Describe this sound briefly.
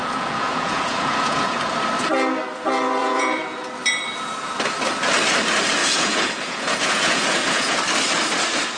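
CSX freight train with two diesel locomotives approaching and passing, the engine noise growing louder as it nears.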